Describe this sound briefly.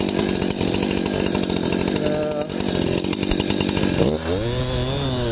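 Stihl MS261 C-M two-stroke chainsaw running at idle.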